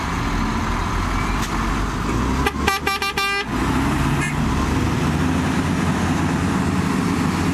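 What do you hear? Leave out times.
Heavy diesel engines of two wheel loaders and a loaded dump truck running hard under load, straining to free the truck stuck in sand.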